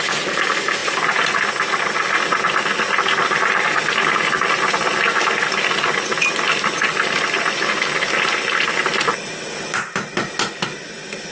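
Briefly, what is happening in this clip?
Tofu broth boiling in an earthenware pot on a gas stove.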